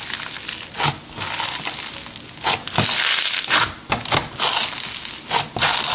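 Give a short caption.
Foam-bead slime (floam) being pressed, squeezed and pulled apart by hand, crunching and crackling with many sharp, irregular pops as the tiny foam beads are crushed and rub together.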